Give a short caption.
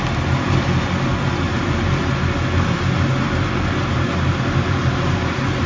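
Steady low hum in the background.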